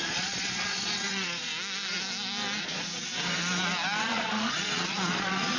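Motocross bikes' engines revving up and down as they ride the track, with several engines overlapping and their pitches rising and falling repeatedly.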